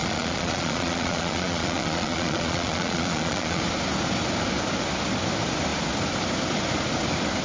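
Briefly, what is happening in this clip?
A large waterfall: a heavy, steady rush of water pouring over a rock ledge and crashing into a foaming pool, loud and unbroken.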